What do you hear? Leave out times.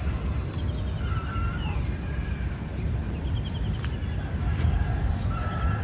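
Evening insect chorus, a steady high-pitched buzz, with short bird calls scattered through it over a low background rumble.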